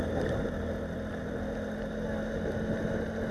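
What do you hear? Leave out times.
Motorcycle engine running at low town speed, heard from the rider's camera over wind and tyre noise on a wet road.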